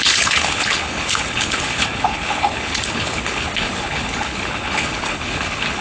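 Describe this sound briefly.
Hand scraping and rubbing across a sandy mud surface.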